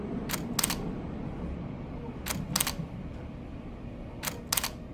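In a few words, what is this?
click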